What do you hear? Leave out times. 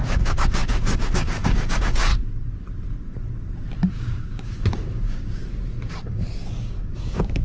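Microfiber towel rubbing and twisting against a car's fabric headliner to work in dry upholstery foam, in a rapid run of short scrubbing strokes.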